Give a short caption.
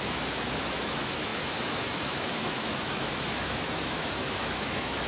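A steady, even hiss of noise that does not change in level.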